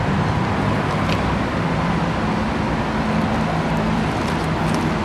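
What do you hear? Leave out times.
Diesel train engines running steadily as a freight train hauled by a Krupp diesel-hydraulic locomotive approaches.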